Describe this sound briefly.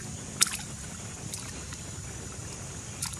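A crocodile's jaws snapping and crunching a whole raw chicken in shallow water: a dozen or so sharp, irregular cracks.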